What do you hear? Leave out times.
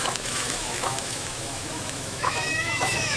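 Sausages sizzling on a wire grill over charcoal, with scattered crackles and clicks.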